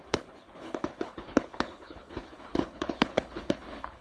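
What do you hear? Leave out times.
Stored fireworks going off in a burning fireworks factory.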